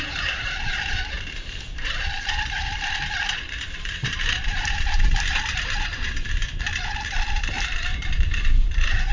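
Hoist lowering a 19 kg cylinder head, its mechanism running with a steady rattling, ratchet-like clicking.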